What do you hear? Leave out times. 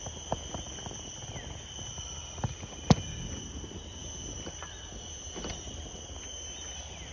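Steady high-pitched insect chorus in woodland, with a low rumble underneath.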